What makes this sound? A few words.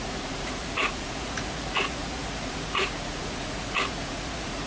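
clock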